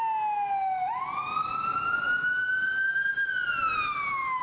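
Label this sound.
fire engine siren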